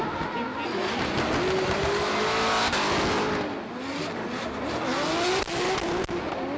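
Drift car sliding sideways, its engine revving up and down over continuous tyre squeal and skid noise.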